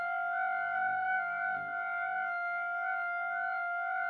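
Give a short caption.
Railway level-crossing alarm sounding one unbroken, steady tone, louder than usual and sounding like a Meitetsu station-yard crossing rather than its normal alarm.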